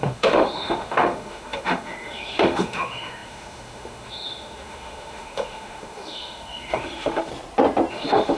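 Clanks and knocks of metal being handled on a Norwood bandsaw sawmill's blade housing, in several short clusters, the loudest near the end as the hinged sheet-metal blade guard is swung shut over the band wheel.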